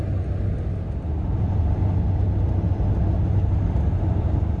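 Steady low rumble of a truck's engine and tyres at motorway speed, heard from inside the cab, growing slightly louder about one and a half seconds in.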